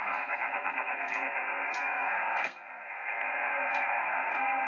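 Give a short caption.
Yaesu FT-847 receiving a single-sideband satellite downlink: a steady band of radio hiss from the LO-87 linear transponder, described as quite noisy, with a weak voice faintly heard in the noise.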